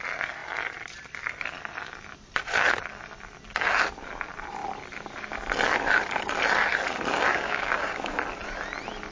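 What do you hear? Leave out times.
Abstract experimental soundtrack: grainy, scraping, crackling noise with steady low drone tones underneath, swelling suddenly several times.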